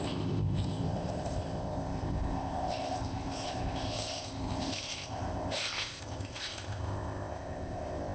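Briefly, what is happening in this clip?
Mitsubishi TL23 two-stroke brush cutter running and cutting grass and vines. The engine note rises and falls as the throttle is worked, with frequent scraping strikes as the cutting head hits the growth.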